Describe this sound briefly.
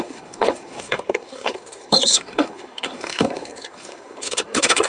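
HPL-laminated plywood panels knocking, sliding and scraping on a wooden workbench as they are handled and stood on edge to form a cabinet box, with a few short squeaks.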